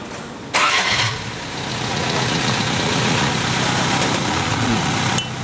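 An engine comes on suddenly under a second in and then runs steadily at idle, a little quieter near the end.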